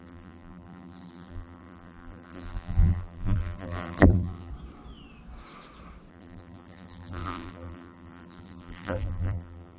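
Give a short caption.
Insects, crickets among them, trilling steadily in the background.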